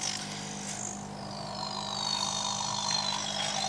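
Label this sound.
air pump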